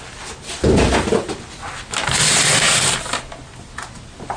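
Packaging being handled: a dull thump about a second in, then a plastic bag rustling and crinkling for about a second as it is pulled off the boxed unit.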